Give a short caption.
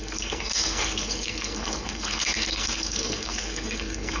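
Bok choy being washed by hand in a stainless steel bowl of water in a sink.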